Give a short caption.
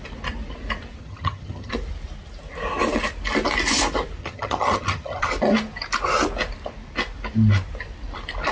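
Close-up mouth sounds of a person chewing a mouthful of braised saury and aged kimchi: wet chewing with many short, sharp clicks.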